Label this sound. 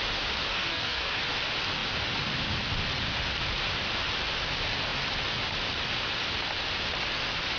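rain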